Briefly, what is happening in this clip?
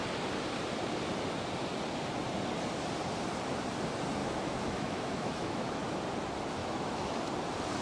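Ocean surf breaking and washing up the sand, a steady rushing, with wind buffeting the microphone.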